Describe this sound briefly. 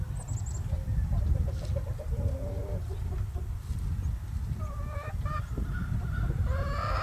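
Chickens clucking: a few scattered clucks.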